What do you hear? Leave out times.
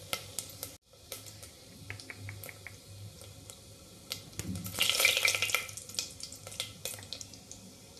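Whole dry spices crackling softly in hot ghee in a stainless-steel pressure cooker, with scattered pops.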